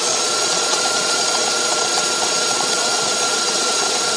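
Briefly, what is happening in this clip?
Stand mixer running steadily, its flat beater creaming butter and sugar in a steel bowl.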